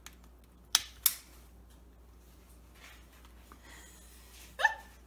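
Trigger of a spritz cookie press clicking sharply twice, about a third of a second apart, as it is squeezed to push dough onto a baking sheet. A short vocal sound follows near the end.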